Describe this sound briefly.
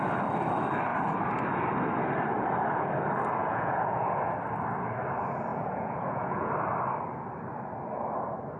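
Cessna Citation CJ2 business jet taking off under full power from its two Williams FJ44 turbofans. A high whine slowly falls in pitch over a broad roar.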